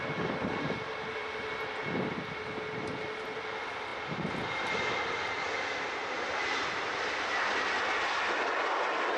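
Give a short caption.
Airbus A380's four Rolls-Royce Trent 970 turbofans at taxi power.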